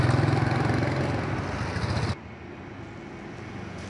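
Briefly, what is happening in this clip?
Twin-engine jet airliners on landing approach passing low overhead.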